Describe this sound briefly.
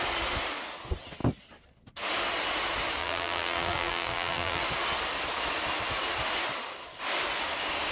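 Power tool spinning a wire brush against a wall, scouring off old whitewash and wallpaper, as a steady hissing scrape.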